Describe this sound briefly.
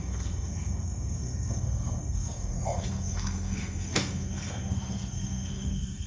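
Kittens mewing faintly a few times, short falling calls, over a steady low hum.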